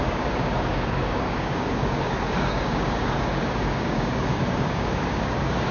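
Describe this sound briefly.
Diesel engines of parked semi-trucks idling: a steady low hum with a broad rumble over it, slowly growing louder.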